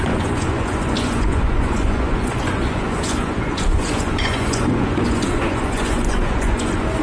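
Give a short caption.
Two people eating rice and curry by hand.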